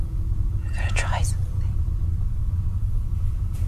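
A short whisper about a second in, over a steady low rumble.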